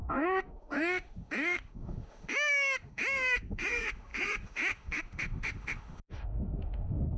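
Mallard hen quacks blown on a duck call: four single quacks, then a descending run of about ten that get shorter and quicker, the classic hail or greeting call. It stops abruptly, leaving low wind and rain noise.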